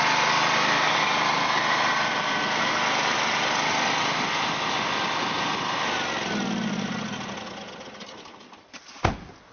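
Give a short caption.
Ride-on lawn mower engine running steadily.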